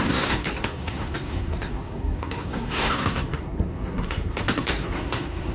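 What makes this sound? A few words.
utensils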